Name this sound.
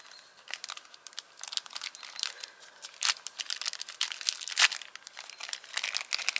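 plastic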